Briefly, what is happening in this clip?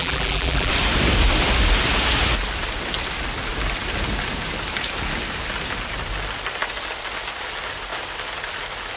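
Heavy tropical rain pouring down on leaves, stones and pond water, a dense steady hiss.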